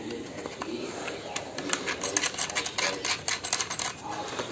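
Knurled metal coupling nut of a round multi-pin probe connector being twisted onto a handheld internal-resistance tester's socket: irregular small metallic clicks and scrapes.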